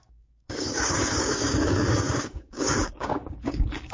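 A person slurping a mouthful of instant ramen noodles in soup for about two seconds, then a shorter second slurp, followed by soft chewing and wet mouth clicks.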